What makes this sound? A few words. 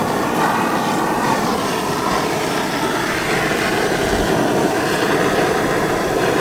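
engine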